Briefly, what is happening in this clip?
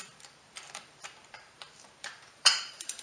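Ratchet wrench clicking and metal snapping as the cylinder head bolts of a Ford Duratec 2.3 four-cylinder engine are loosened: irregular sharp snaps with lighter ticks between them.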